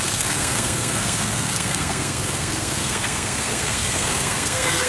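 Fried rice sizzling in a hot wok: a steady crackling hiss, with a low rumble underneath.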